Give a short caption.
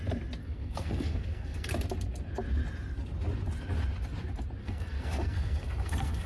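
Strong wind buffeting the microphone, a steady low rumble, with scattered clicks and knocks of handling and work on the boat.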